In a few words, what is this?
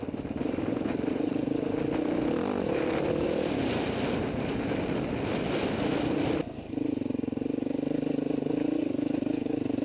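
dirt bike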